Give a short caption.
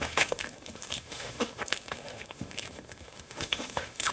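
Close-miked eating sounds of a person biting and chewing roasted chicken wings coated in spicy Buldak sauce: wet, sticky mouth clicks and smacks in a dense, uneven stream.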